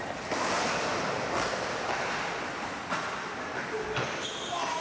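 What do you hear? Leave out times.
Excited wordless shouting and whooping over a noisy hubbub.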